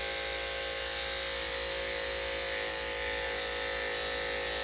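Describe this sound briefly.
Electric dog grooming clippers fitted with a #7 blade running steadily while clipping a dog's coat.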